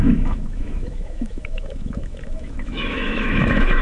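Underwater sound picked up through a camera housing: a low, muffled rush of water with scattered knocks, then from about three seconds in a hiss of bubbles and splashing water as the snorkeler nears the surface.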